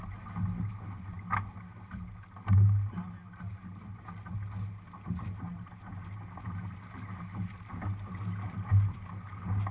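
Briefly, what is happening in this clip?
Lightning-class sailboat beating upwind through chop: water rushing and slapping along the hull, with wind on the microphone and a few sharp knocks from waves hitting the hull.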